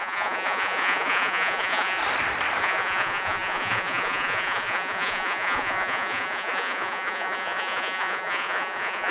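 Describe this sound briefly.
Audience applauding.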